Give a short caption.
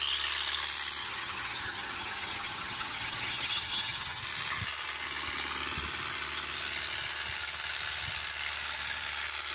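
Sonalika DI 750 tractor's diesel engine running steadily at idle, with no revving.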